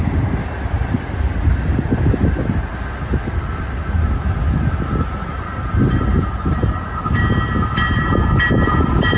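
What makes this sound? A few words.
train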